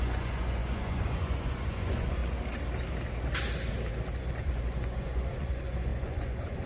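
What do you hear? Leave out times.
Heavy earthmoving machinery at work: bulldozer and dump-truck diesel engines running with a steady low drone, with a few sharp knocks and several short high-pitched squeaks.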